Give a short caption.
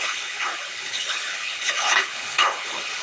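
Steel spoon stirring soaked field beans with tomato and onion in an aluminium pressure cooker, scraping against the pan several times over a steady sizzle of frying.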